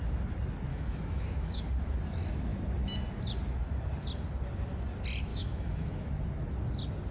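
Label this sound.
bird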